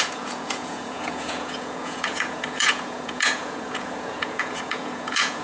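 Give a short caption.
A dozen or so sharp plastic clicks, irregularly spaced, as the Nobby NB2501 hair dryer's handle switches are worked with its motor off.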